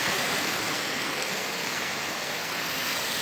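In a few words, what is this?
river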